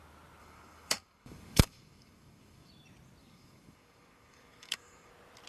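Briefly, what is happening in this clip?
Weihrauch HW100 BP pre-charged air rifle with a silencer fired at a paper target.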